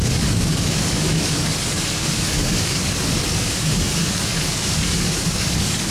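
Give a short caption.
Steady rain with rolling thunder.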